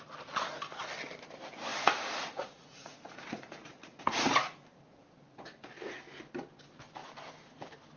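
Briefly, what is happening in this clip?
Paper and cardboard being handled: a printed sheet and die-cut card pieces rustling, sliding and tapping against a cardboard box, in irregular crisp rustles and sharp clicks.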